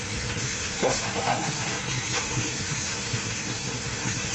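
Soya chunks coated in egg frying in a little oil in a kadhai: a faint, steady sizzle with scattered small crackles, one a little louder about a second in.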